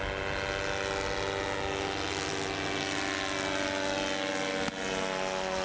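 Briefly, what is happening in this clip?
Small two-stroke engine and propeller of an early biplane powered hang glider droning in flight overhead, its pitch sliding slowly.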